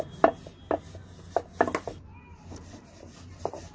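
Wooden rolling pin rolling a ball of dough flat on a round wooden board (belan and chakla), a soft rubbing broken by irregular sharp wooden clacks as pin and board knock together, some of them loud.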